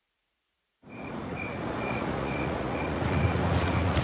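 Silence, then about a second in a night ambience fades in: a cricket chirping steadily, about two chirps a second, over a low background hum.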